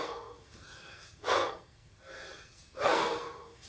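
A man breathing hard from the effort of kettlebell snatches: loud, sharp breaths about every second and a half, two to each rep, with softer breaths between.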